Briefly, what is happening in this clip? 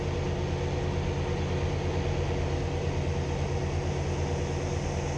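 Sea Fury T20's radial piston engine heard from inside the cockpit in flight, running at steady power as a loud, even drone with the rush of air over the canopy.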